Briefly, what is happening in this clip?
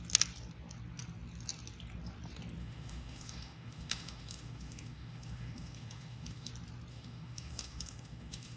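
Wood fire crackling: a log burning on embers in a metal fire ring, giving irregular sharp pops and snaps.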